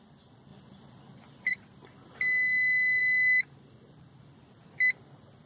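Extech EX655 clamp meter beeping as it is set to measure a capacitor's capacitance. A short beep, then a longer one lasting about a second, then another short beep, all at the same high pitch.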